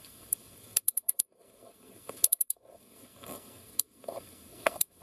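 Hand socket ratchet with a bit extension clicking as it is swung back and forth to back out a tight screw. There are two quick runs of four or five clicks about a second and a half apart, then a few scattered clicks.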